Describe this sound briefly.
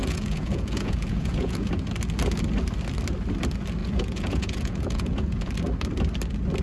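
Heavy rain falling on a moving car, dense with raindrop ticks, over a steady low rumble from the car and its tyres on the wet road.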